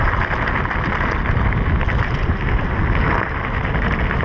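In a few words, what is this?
bike tyres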